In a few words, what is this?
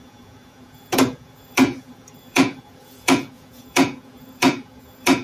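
stepper motor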